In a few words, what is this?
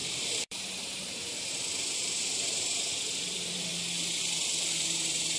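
ambient noise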